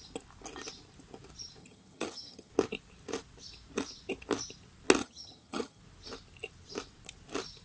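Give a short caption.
Close-miked crunching and chewing of hard, dry chunks of edible clay: many sharp, irregular crunches, with bursts of faster bites in places.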